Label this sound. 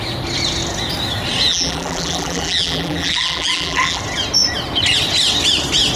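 bird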